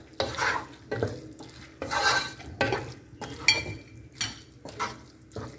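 Wooden spatula stirring and scraping a thick onion-tomato masala around a large metal pot, in repeated uneven strokes, with a sharper knock against the pot about three and a half seconds in.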